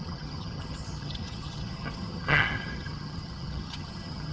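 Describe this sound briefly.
Small rocky creek running steadily at the water's edge, a low even rush of flowing water.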